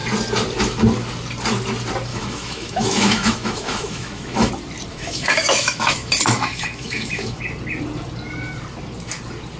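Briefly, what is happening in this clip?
Bitter gourd (ampalaya) leaves being washed by hand in a stainless steel sink: water splashing and sloshing in short bursts, with occasional knocks of a metal colander against the sink.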